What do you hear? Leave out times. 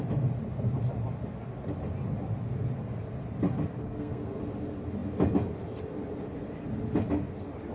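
Interior running sound of a JR 103-series electric multiple unit, heard inside the KuHa 103-170 driving trailer car.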